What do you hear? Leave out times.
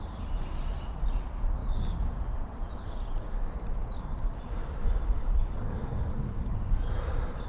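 Woodland ambience: scattered short bird chirps and calls over a low, steady background rumble.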